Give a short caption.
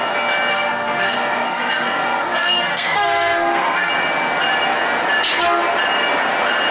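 A Caltrain diesel locomotive's air horn sounds four blasts, long, long, short, long, the grade-crossing signal, as the train comes through the station. After the last blast, the cars roll past close by with the steady noise of wheels on rails.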